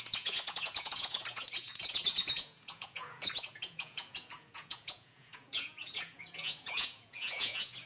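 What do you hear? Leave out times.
Young lutino lovebird singing a long, rapid, high-pitched chattering trill.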